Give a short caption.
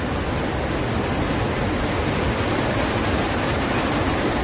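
A chorus of insects singing: a steady high-pitched buzz that shifts slightly in pitch and level now and then.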